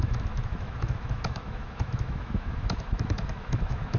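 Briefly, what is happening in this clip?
Typing on a computer keyboard: a fast, uneven run of keystroke clicks over a steady low rumble.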